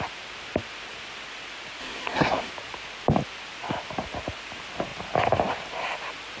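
Scattered knocks, taps and short scrapes against a plastic tub, with the sharpest knocks about half a second in and again in the middle, and a cluster of scraping near the end.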